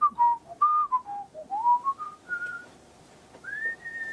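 A man whistling a tune: a string of clear notes stepping up and down, a short pause, then a rising slide into a long held high note near the end.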